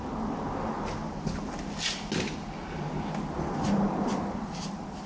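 Hand handling of a tractor's engine oil dipstick and rag: a short rustle, then one sharp metal click a little under two seconds in, followed by a few light ticks.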